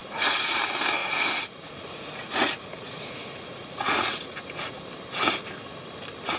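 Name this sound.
slurping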